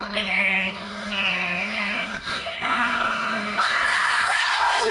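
A Chihuahua and a man howling together: two long held notes, his steady and low under the dog's higher, wavering howl. From about four seconds in, a louder, rougher howl.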